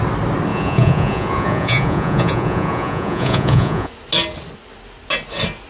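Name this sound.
cooking pot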